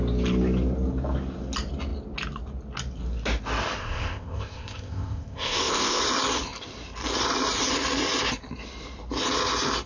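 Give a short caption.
A person eating instant fried noodles: wet chewing and lip-smacking clicks.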